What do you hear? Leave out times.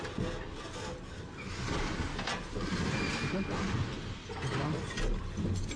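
Metal chain and rigging hardware clinking and knocking as chains are hooked onto a big ceiling fan's motor unit.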